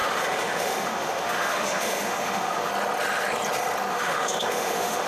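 Drill press running steadily as its bit bores a series of holes in a wooden board, the noise swelling briefly each time the bit plunges into the wood.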